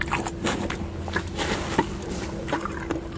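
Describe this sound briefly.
Lusitano stallion chewing a hand-fed treat, with irregular crunches and clicks.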